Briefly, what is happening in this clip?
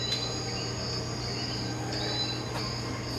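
Night insects chirping in a steady, pulsing high trill.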